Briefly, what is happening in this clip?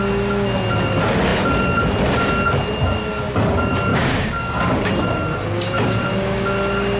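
Natural-gas garbage truck engine running at steady raised revs.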